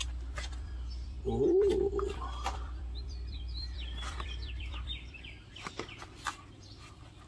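Cables and plastic connectors being handled in a hard plastic carry case, with scattered light clicks and knocks. A bird chirps a quick run of short notes around the middle, and a brief hum of voice comes about a second in.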